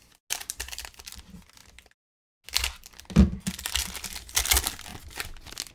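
A foil trading-card pack being torn open and crinkled by hand, in three crackling spells, the longest in the second half.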